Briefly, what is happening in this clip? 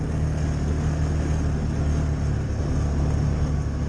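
Yamaha ATV's single-cylinder four-stroke engine running under throttle on a trail ride, a steady low note.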